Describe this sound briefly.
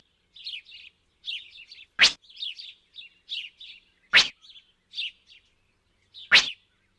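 Birdsong ambience: many small birds chirping and twittering.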